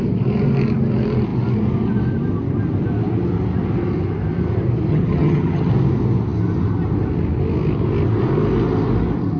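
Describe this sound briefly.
A pack of BriSCA F1 stock cars racing, their V8 engines making a continuous loud din whose pitch rises and falls as the cars accelerate and slow through the bends.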